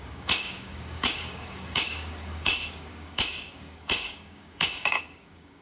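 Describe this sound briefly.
Hand hammer striking a red-hot steel knife blade on a railway-rail anvil.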